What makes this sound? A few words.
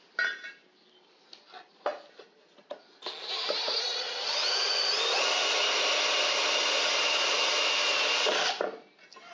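cordless drill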